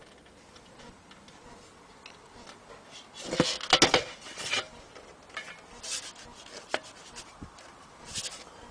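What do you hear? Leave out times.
Handling noise from an antique Issenola radio horn being turned and shifted on a wooden tabletop: several short bursts of rubbing and scraping with a few sharp knocks, separated by quieter stretches.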